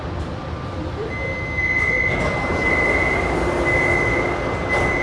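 Metro door-opening warning beeps: a high beep sounding about once a second, four times, while the sliding doors of the Kaohsiung MRT car slide open over the hum of the stopped train.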